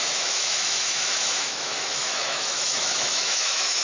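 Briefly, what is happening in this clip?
Oxy-fuel cutting torch hissing steadily as it cuts through the heads of rusted, seized bolts.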